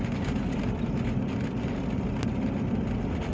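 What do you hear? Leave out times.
Car driving on an unsealed red dirt road, heard from inside the cabin as a steady low rumble of tyres and engine.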